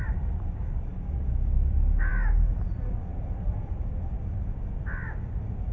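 A crow cawing three times, a couple of seconds apart, over a low steady rumble.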